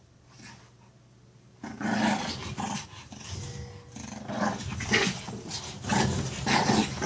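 Shih Tzu puppy growling in play as it wrestles a plush toy: a run of short, irregular growls starting about two seconds in.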